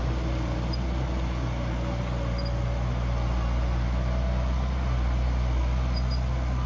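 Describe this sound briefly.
Heavy diesel engine of earthmoving machinery running steadily with a deep hum.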